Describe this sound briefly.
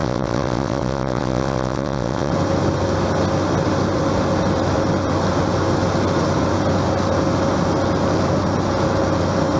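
Cessna 208 Caravan's Pratt & Whitney PT6A turboprop and propeller droning steadily at approach power, heard inside the cockpit, with a constant low hum and a steady whine above it.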